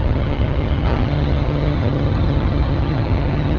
Gare Aéroport Charles De Gaulle 2 - TGV - destination Strasbourg
Train arrives at the Charles De Gaulle Airport train station... on the way to Strasbourg...
11 November, ~12:00